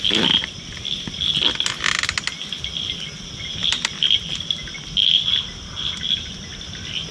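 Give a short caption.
Night chorus of frogs and insects: a steady high buzz with calls pulsing over it, and irregular sharp clicks and crackles scattered throughout, fitting a small twig campfire crackling.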